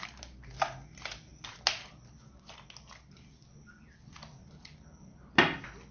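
Butter slime (slime being worked together with softened clay) squishing, clicking and popping as it is kneaded and stretched by hand, in irregular small pops, with two louder squelches near the end.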